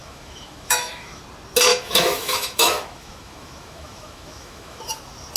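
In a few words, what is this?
rain, spoon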